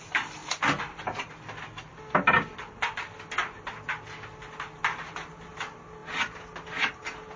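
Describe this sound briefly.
Irregular clicks and light knocks of hand tools on a wooden slab: a tape measure and pencil being handled while marking out a long plank.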